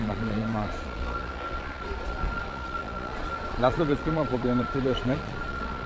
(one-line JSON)
{"title": "Rong Mueang Rd, Khwaeng Rong Muang, Khet Pathum Wan, Krung Thep Maha Nakhon, Thailand - Taxistand am Huang Lampong-Bahnhof in Bangkok", "date": "2017-08-05 06:45:00", "description": "The atmosphere of traffic, people and the whistling of the taxi warden in the nicely reverberating front hall of the Huang Lampong train station in Bangkok, while waiting for the early morning train to Surathani to leave, my and my 2 sons with coffee, hot chocolate and pastry.", "latitude": "13.74", "longitude": "100.52", "altitude": "8", "timezone": "Asia/Bangkok"}